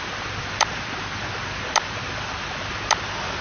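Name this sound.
computer mouse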